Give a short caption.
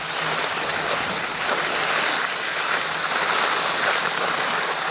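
Steady rushing hiss of skis sliding over groomed snow, mixed with wind buffeting the microphone.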